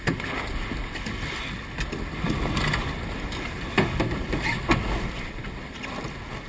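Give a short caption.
Water rushing and splashing along the hull of a Star-class keelboat sailing heeled over, with a steady low rumble and a few brief knocks and splashes.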